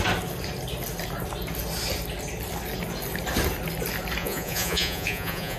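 Golden retriever licking and eating a soft cream dog cake off a plate: faint wet licking and smacking, with a few small clicks.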